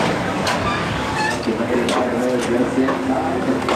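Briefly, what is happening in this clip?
Mine-ride train running on its track, a steady rumble with repeated clacks and knocks, amid people's voices.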